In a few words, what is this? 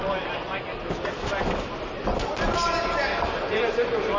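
arena ambience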